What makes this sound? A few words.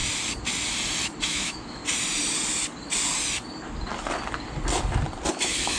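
spray paint can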